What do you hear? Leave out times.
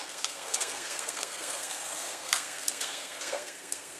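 Electric slot cars racing on a plastic slot-car track: small motors whirring and guide braids clattering in the rails, with many small clicks and rising and falling swells as cars pass close by.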